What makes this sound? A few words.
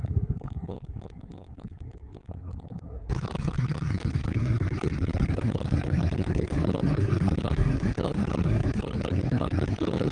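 motorcycle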